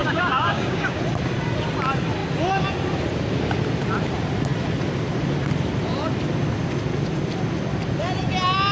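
Players shouting short calls during a small-sided football match, over a steady background noise, with a few sharp knocks scattered through it.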